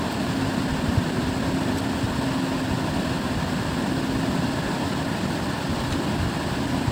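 A steady mechanical hum, like a motor running, with a faint held low tone.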